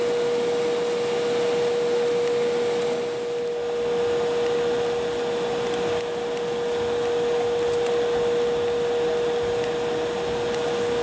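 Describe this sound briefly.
Cabin noise of an Embraer E-175LR taxiing.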